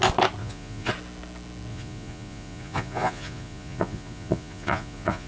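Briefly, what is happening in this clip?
Scattered light taps and clicks.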